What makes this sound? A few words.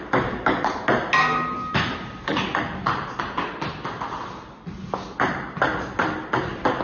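table tennis ball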